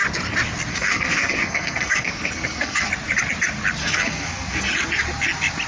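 A flock of mallards quacking, many short calls coming quickly and overlapping, as the ducks crowd in to be fed by hand.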